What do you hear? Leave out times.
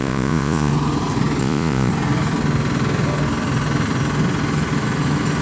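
Asphalt paver's diesel engine running steadily at an even pitch.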